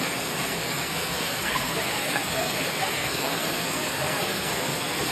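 Waterfall: a steady rush of falling water, even and unbroken.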